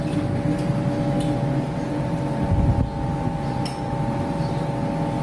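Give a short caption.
Spoons and forks clinking and scraping against ceramic plates and a serving bowl as two people eat, in irregular sharp clicks over a steady background hum.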